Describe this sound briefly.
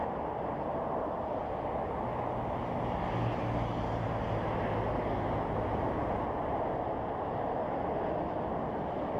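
Airbus A350-900's Rolls-Royce Trent XWB turbofans on final approach: a steady jet rush that holds an even level throughout.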